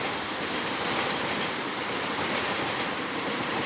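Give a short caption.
Freight train of tank cars rolling past: a steady rumble of steel wheels on the rails, with a repeating clatter as the wheels cross rail joints.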